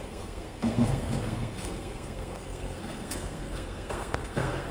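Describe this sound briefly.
Cable extrusion machinery running with a steady low hum.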